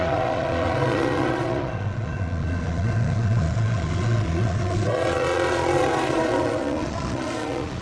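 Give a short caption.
A BNSF GE ES44C4 diesel locomotive approaches and passes, sounding its multi-chime air horn in a series of long and short blasts.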